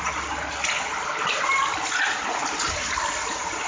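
Shallow floodwater running and trickling over a muddy, stony path, with a few sharp clicks in between.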